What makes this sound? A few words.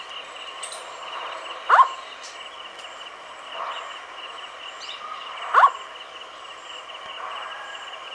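owl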